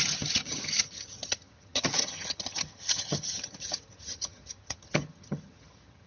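A thick jersey-relic trading card being handled between the fingers: soft rustling and scraping, with a few light sharp clicks of card stock about two, three and five seconds in.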